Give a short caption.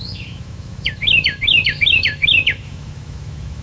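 Songbirds singing in separate phrases.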